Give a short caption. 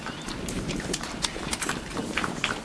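Audience applauding: scattered, irregular claps.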